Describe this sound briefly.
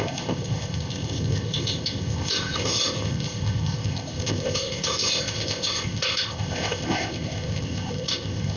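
Chicken pieces frying in yogurt masala, sizzling steadily in a metal pot, as the yogurt browns in the oil. A metal ladle scrapes and knocks against the pot with scattered clicks as it stirs, over a steady low hum.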